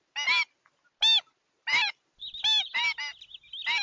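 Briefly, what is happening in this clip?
A flock of pied stilts calling with short, sharp yapping notes. A few spaced calls come first.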